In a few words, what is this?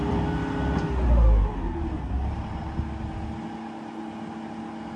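excavator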